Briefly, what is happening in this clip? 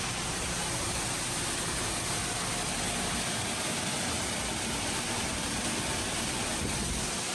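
Steady rushing outdoor background noise with a low rumble, even throughout.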